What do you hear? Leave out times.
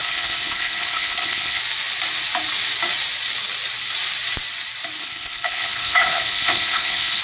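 Chopped bacon sizzling in a nonstick frying pan over medium heat. It is stirred with a slotted plastic spoon, and scattered light clicks run through the steady sizzle.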